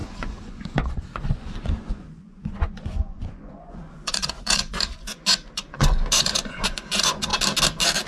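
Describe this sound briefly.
In-tank fuel pump assembly being worked out of a car's fuel tank by hand.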